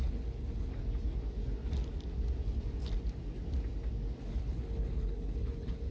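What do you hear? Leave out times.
Cabin noise aboard an Airbus A320neo rolling on the runway after landing: a steady low rumble from the wheels and engines, with a faint steady hum and a few light knocks.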